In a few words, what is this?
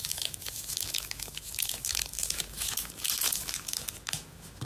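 wrapper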